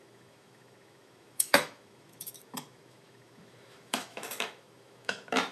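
Long metal tongs clinking and knocking against a glass terrarium, in four short clusters of sharp clinks, the loudest about one and a half seconds in.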